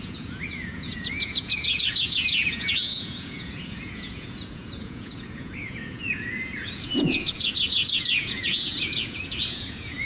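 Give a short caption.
Several songbirds chirping and singing, with short whistled notes and bursts of fast trills.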